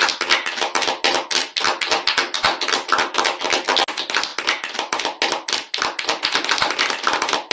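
Applause: many people clapping at once, a dense patter of sharp claps that starts suddenly at full strength.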